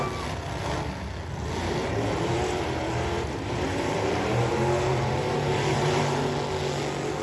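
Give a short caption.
Several V8 demolition-derby cars revving hard and dropping back again and again, engine pitches sweeping up and down over tyre noise. Now and then there is a sharp crunch of cars ramming each other.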